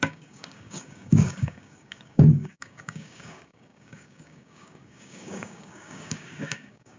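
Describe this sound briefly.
Snap-blade utility knife cutting and scraping through a rubber cricket-bat toe guard, with scattered sharp clicks.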